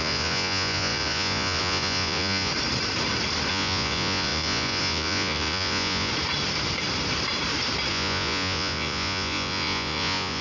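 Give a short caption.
Freight train of covered hopper wagons rolling past on the rails.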